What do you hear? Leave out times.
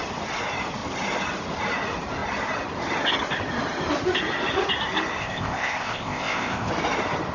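Container wagons of a freight train rolling past close by: a steady rumble with scattered sharp clacks from the wheels and a faint high squeal.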